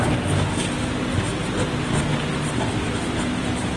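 A pen writing on paper, faint, with short strokes.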